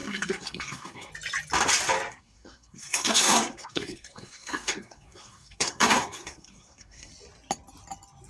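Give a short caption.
Irregular clatters and knocks of small hard objects, in separate short bursts, as a toddler handles a plastic toy beside a steel bowl.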